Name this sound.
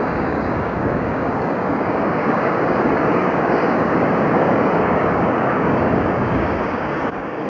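surf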